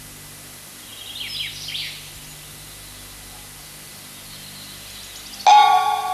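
A few faint bird-like chirps over a low steady hum, then near the end a single loud bell stroke that rings on and slowly fades.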